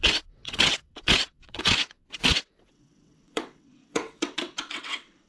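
AEG cordless driver spun in short trigger pulses on the connecting-rod cap nuts, about two bursts a second, stopping about two and a half seconds in. About a second later comes a quick run of light metallic clicks as the rod cap is handled and taken off by hand to read the Plastigauge.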